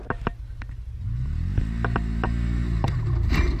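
Engine of a small off-road vehicle running under throttle, with scattered sharp knocks and clatters as it bounces over rough ground. Near the end a rush of noise rises as the vehicle starts to roll over.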